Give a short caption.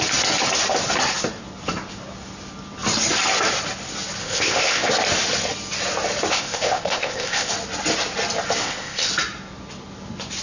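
A paper bag of self-rising flour rustling and crinkling while a metal measuring cup scoops flour and knocks against a glass mixing bowl.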